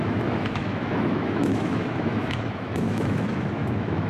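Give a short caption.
Aerial fireworks going off in a steady series of booms and sharp bangs over a continuous rumble.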